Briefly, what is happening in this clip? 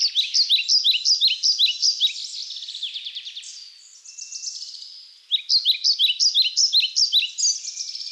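Birdsong.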